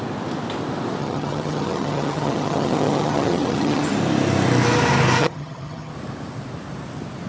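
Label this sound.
road traffic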